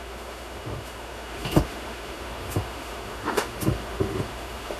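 A knife scraping and tapping at the foil seal on a wine bottle: a few scattered light clicks and scratches over a steady low hum.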